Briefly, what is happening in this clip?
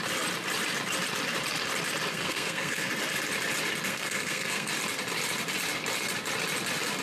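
Shopping cart rolling over a hard store floor, its wheels and wire basket rattling in a steady, dense clatter.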